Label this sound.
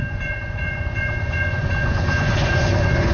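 freight train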